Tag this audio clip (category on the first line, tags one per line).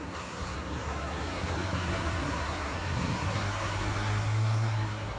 Sound effects > Vehicles
vehicle
transportation
bus